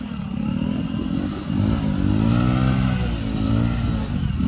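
Small motorcycle engine revving hard, the revs rising and falling, as the bike sits stuck in deep mud with its rear wheel spinning without grip.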